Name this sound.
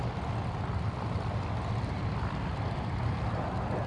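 aircraft engine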